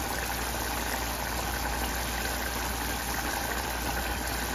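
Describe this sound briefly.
Curry gravy in a saucepan bubbling steadily at a simmer on a gas burner.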